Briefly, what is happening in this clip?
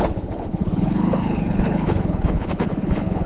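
Hero HF Deluxe motorcycle's small single-cylinder four-stroke engine running under way over a rough, stony dirt track, its pitch rising and falling with the throttle, with frequent knocks from the bumpy ground.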